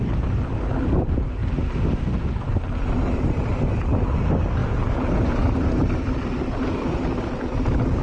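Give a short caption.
Wind rushing over a GoPro Hero 8's microphone, mixed with the noise of a mountain bike riding a dirt singletrack.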